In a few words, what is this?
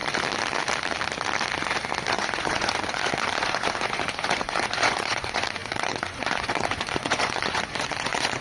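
rain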